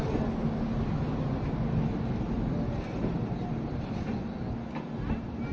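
Passenger train of Indian Railways LHB coaches rolling past as it pulls out of the station: a steady rumble of wheels on rail with a low, even hum underneath.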